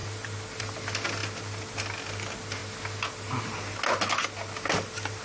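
Plastic back casing of a Philips LCD monitor being pried open with a screwdriver: light ticking and scraping of tool on plastic, then two sharp snaps about a second apart near the end as the casing's clips let go.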